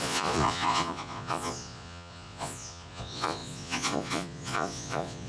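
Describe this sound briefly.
Scattered clicks and light knocks of a hand screwdriver tightening the self-tapping screws that fix a 240 V hook-up socket under a van's rear bumper.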